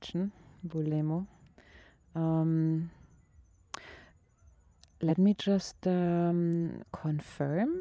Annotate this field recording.
Bulemu works in a local Supermarket and is currently the breadwinner for her family... here she describes for us how we can imagine the life of young women in Binga to look like... By now Bulemu, is working as a volunteer in a kita in Bielefeld... she is one of 16 young people from the global Souths to participate in a South – North exchange programme at Welthaus Bielefeld in Germany...